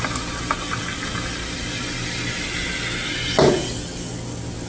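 Carbonated soda poured from a can into a glass, fizzing faintly. About three and a half seconds in, a single sharp knock as the aluminium can is set down on the table.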